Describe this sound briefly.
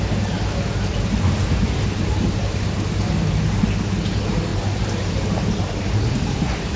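Steady splashing hiss of aerated, circulating water from a large aquarium's pump and filter, over a low steady hum.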